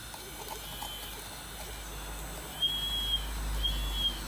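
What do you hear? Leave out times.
Electric motors of an RC model Liebherr 960 excavator whining in short bursts as the boom, arm and bucket are worked. Each whine rises to a steady high pitch, holds, and drops away.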